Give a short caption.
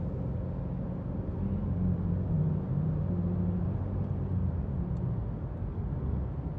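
Car driving through a road tunnel, heard from inside the cabin.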